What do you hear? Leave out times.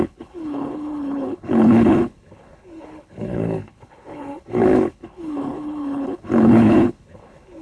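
A sequence of separate animal calls.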